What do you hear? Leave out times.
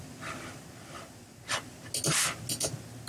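Soft computer mouse clicks, a dozen or so short clicks scattered irregularly, some in quick pairs, as a right-click menu is opened and worked through.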